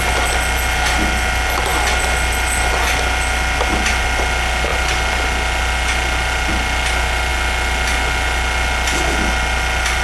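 Steady low hum and faint mechanical whir with several steady thin tones and a few soft clicks.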